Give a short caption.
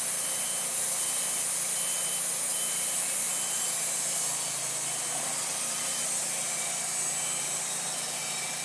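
Wood-Mizer LT40 band sawmill running, its engine humming steadily while the band blade saws through a Douglas fir piling as the head travels along the log.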